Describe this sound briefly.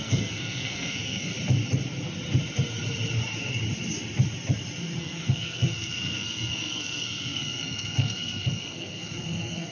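Greater Anglia electric multiple-unit train running along the platform close by. Its wheels knock in a quick, uneven series over the rail joints, under a steady high whine.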